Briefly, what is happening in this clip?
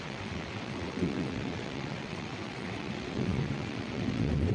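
Steady rain hiss.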